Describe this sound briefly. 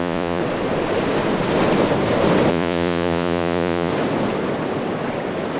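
Small sea waves washing in over a beach of rounded stones, the surf swelling and ebbing in slow surges.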